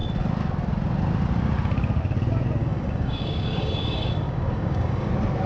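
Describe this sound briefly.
Motorcycle riding through street traffic: a steady low engine and road rumble, with horns honking over it.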